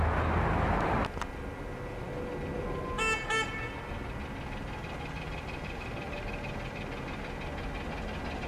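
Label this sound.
locomotive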